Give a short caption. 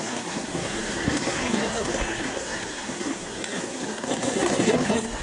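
Gusty wind buffeting the microphone, with waves washing against the rocks of a seawall.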